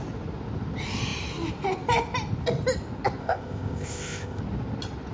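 A boy coughing and breathing hard, with a run of short sharp coughs in the middle and hissing breaths before and after, reacting to the burn of very spicy noodles.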